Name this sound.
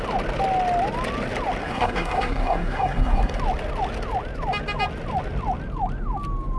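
siren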